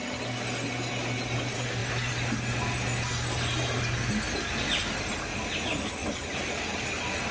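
Small sawmill's saw running and cutting through a log: a steady noisy hiss under a low hum that drops out for a few seconds about halfway through.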